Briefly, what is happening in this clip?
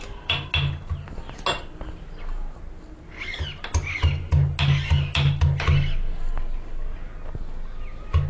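Ginger and garlic being pounded in a small steel mortar with a metal pestle, giving sharp metal-on-metal knocks. A few scattered strikes come first.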